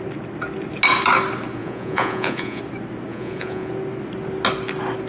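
Metal spoon clinking against a bowl while eating, in about six sharp strikes. The loudest pair comes about a second in, with more near the middle and toward the end.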